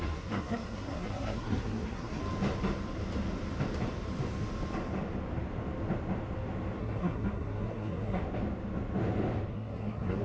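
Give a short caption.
Electric train running on the rails.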